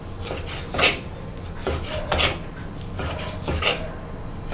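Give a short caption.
Large kitchen knife skinning piau fillets on a wooden cutting board.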